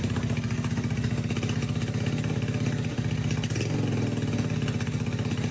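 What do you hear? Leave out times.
Icebear Maddog Gen V scooter engine running steadily, fed by a newly installed electric fuel pump that replaces the factory vacuum pump.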